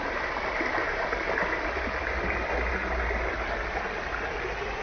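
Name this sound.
river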